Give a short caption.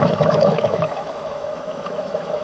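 Scuba diver breathing through a regulator underwater.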